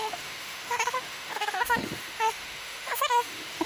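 A dog whining: short, high, wavering whimpers repeated eight or nine times, a few tenths of a second each.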